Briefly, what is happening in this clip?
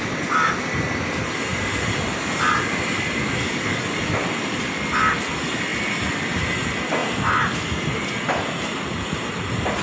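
Steady background rumble of distant traffic.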